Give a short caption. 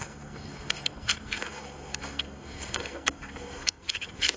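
Footsteps crunching through dry leaf litter and grass, an irregular crackle at walking pace, with rustling from the handheld camera.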